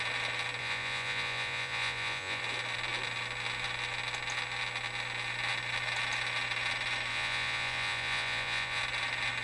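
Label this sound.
background noise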